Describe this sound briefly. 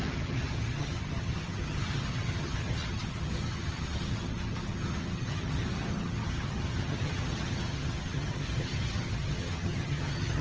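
Freight train's covered hopper cars rolling past close by: a steady rumble of steel wheels on rail, with a few brief high squeals from the wheels.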